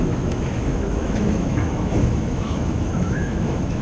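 Room tone of a hall: a steady low hum with a faint steady high whine and a few faint clicks, and no clear event.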